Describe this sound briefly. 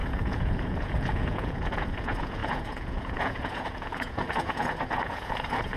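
Full-suspension downhill mountain bike rattling at speed over a rocky dirt singletrack: tyres running over loose stones, with frequent sharp knocks and clatter from the chain and frame. Wind buffets the helmet-mounted camera's microphone as a steady low rumble.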